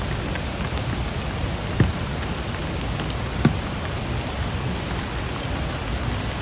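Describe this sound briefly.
Steady hiss of water.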